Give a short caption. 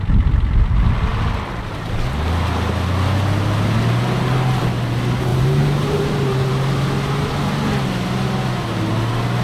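An off-road 4x4's engine running at moderate, shifting revs while driving, its note rising and falling in small steps.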